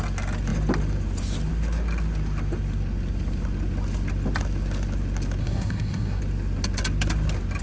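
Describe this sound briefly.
1997 Land Rover Defender 90's 4.0 V8 engine pulling under load as the truck climbs a steep dirt mound.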